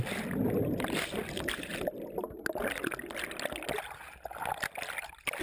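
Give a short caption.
Lake water splashing and gurgling right at the microphone, which is dipping at the water surface beside an aluminum boat hull.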